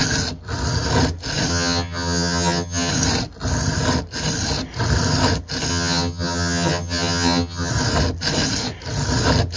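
Steel knife blade, the M4 edge of a Spyderco PM2 tanto, scraped back and forth on a wet diamond sharpening plate, a rhythmic rasp of about three strokes every two seconds. The strokes grind the edge bevel at the heel, tight against the plunge grind, running straight and then at an angle.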